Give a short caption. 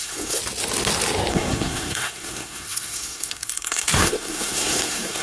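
Dry plant material crackling and tearing.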